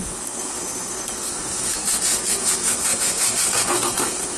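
Knife slicing a white onion on a wooden cutting board: a quick run of about a dozen crisp cuts, about five a second, starting about two seconds in.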